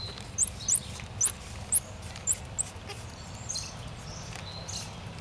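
Squirrel monkeys giving short, very high-pitched rising chirps, about two a second through the first half, then fainter, over a low steady rumble.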